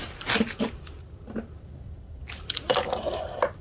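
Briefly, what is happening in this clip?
Socket ratchet clicking in long, rapid runs as bolts are undone on a scooter's side casing, with a few sharper knocks of tool on metal in between.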